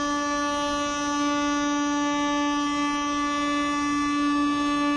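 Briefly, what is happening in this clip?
WAP-7 electric locomotive's air horn sounding one long steady blast at a single pitch, the departure warning before the train moves off.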